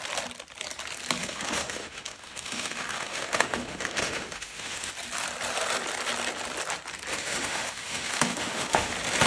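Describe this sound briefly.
Plastic packaging bag and tissue paper crinkling and rustling as they are handled and pulled open, in a continuous irregular crackle. A few sharper crackles stand out.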